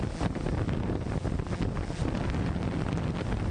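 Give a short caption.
Hexacopter's six electric motors and propellers running steadily, heard from the camera mounted on the craft, with prop wash buffeting the microphone into a rough, crackling rumble.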